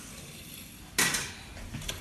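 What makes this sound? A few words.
Lego bricks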